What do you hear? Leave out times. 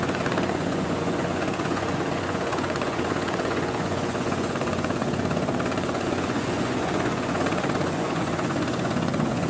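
Sikorsky S-92 twin-turbine helicopter hovering close overhead: a loud, steady rotor and engine drone with a fast low pulsing from the rotor blades.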